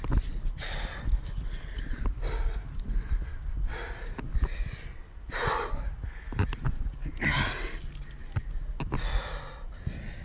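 A rock climber breathing hard on a steep limestone route: heavy breaths about every one and a half to two seconds, the strongest around the middle. There are scattered small clicks and a low rumble of wind on the microphone underneath.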